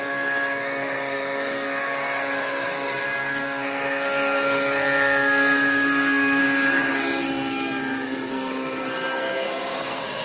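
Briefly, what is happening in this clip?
Radio-controlled MD 500 scale model helicopter in flight: a steady high whine from its motor and rotors.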